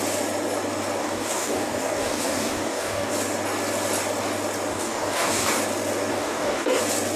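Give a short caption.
Butcher's knife work on a cutting board while trimming beef: two sharp knocks of the knife and two brief swishes, over a steady low hum.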